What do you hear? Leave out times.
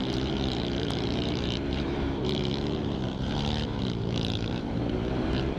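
Kawasaki KLX110 pit bike's small air-cooled four-stroke single-cylinder engine, heard from on board, revving up and dropping back again and again as the rider accelerates, shifts and backs off along the track.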